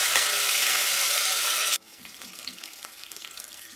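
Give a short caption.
Fresh curry leaves and mint leaves sizzling and spattering loudly as they hit hot oil and ghee in a stainless steel pressure cooker.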